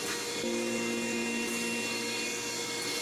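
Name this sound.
hum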